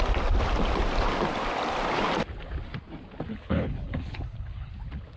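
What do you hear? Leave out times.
Strong wind buffeting the microphone, with waves lapping at a pebble shore.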